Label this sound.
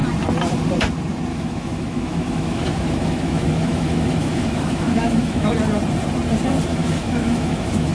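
spatula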